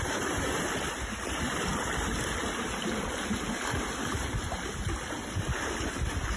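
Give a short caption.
Muddy water sloshing and splashing as Asian elephants wallow and roll in a pond, with wind buffeting the microphone.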